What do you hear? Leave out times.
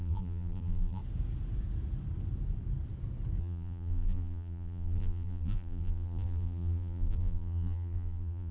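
Cabin noise inside a 2019 Škoda Kodiaq with a 2.0 TDI four-cylinder turbodiesel, driving in town traffic. There is a steady low rumble of engine and tyres on a wet road, with a few faint ticks.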